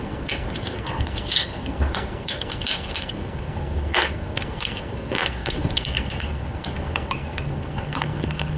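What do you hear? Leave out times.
Scattered sharp clicks and snaps of heavy-duty snips cutting through the plastic frames of OO gauge model tender chassis to free the wheelsets, with small plastic clicks as the parts are handled and set down.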